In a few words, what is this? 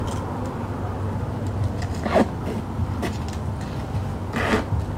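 rustling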